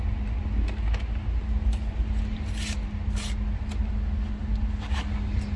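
A paper seed packet being torn open by hand: a string of short crinkling rips and rustles, the loudest a little past halfway, over a steady low hum and rumble.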